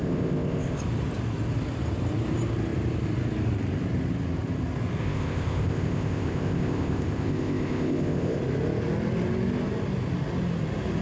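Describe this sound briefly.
Motorcycle engine running in stop-and-go traffic, revving up and easing off several times as it pulls away and slows, over a steady rumble of surrounding traffic.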